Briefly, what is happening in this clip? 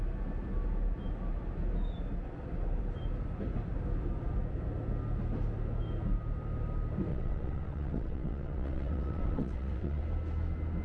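Moka Railway diesel railcar running, heard from inside at the front of the car: a steady low engine drone with the wheels running on the rails and a few faint clicks.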